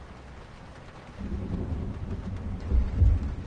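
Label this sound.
thunderstorm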